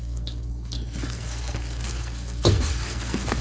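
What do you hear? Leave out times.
Plastic-gloved hands tossing and rubbing seasoned garlic chives in a stainless steel bowl: soft crinkling and rustling of glove and leaves, with two light knocks. A short hum.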